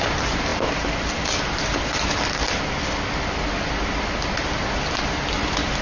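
Clear plastic shrink-wrap being peeled off a cardboard smartphone box: faint crinkling with scattered sharp crackles, the sharpest about half a second in.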